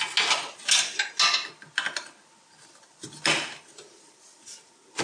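A scattered series of short clicks and knocks as SATA data and power connectors are pushed onto an SSD and a sheet-metal drive cage is handled inside a small-form-factor PC case.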